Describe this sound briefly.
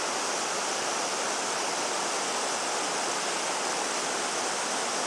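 River water rushing steadily, a continuous even roar with no breaks.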